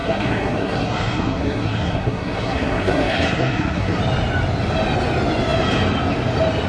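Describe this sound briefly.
A freight train's double-stack container well cars rolling past, a continuous noise of steel wheels on rail with a thin steady tone over it.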